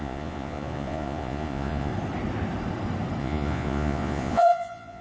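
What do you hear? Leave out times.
Electric locomotive hauling InterCity passenger coaches through the station, growing louder as it approaches.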